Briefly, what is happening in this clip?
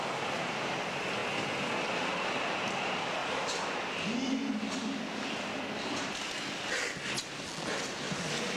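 Inline skate wheels rolling steadily over concrete, a continuous rolling hiss that echoes in an underground carpark.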